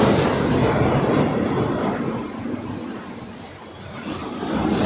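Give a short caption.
Rough sea surging against the shore, with wind on the microphone.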